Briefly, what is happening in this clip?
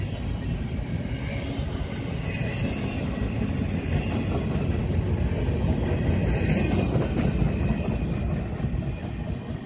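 Empty intermodal well cars of a freight train rolling past close by.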